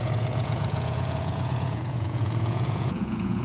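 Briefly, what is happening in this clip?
Small-block V8 of a 4x4 pulling truck idling steadily.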